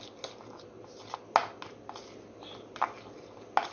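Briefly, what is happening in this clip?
Metal spoon stirring a thick cornflour-and-ghee paste in a plastic bowl: scattered soft clicks and scrapes of the spoon against the bowl.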